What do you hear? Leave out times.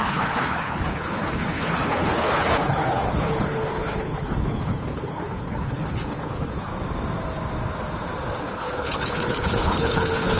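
Modern low-floor electric trams moving through a stop: the traction drive whines, rising and falling in pitch as one tram pulls away and another rolls in braking, over a steady rumble of wheels on rail.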